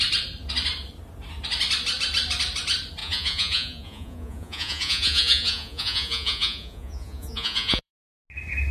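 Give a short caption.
A newborn baby bird calling.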